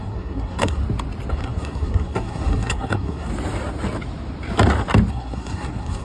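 Cardboard packaging being handled and opened: a box lid lifted off, the inner tray handled and things tapped down on a table, with a few sharp knocks. The loudest knocks are a pair about four and a half seconds in, over a low steady rumble.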